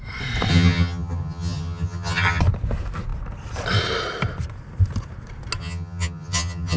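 Hand work on car interior hardware: scattered clicks, taps and knocks, with two short scraping rustles, one about half a second in and one about four seconds in.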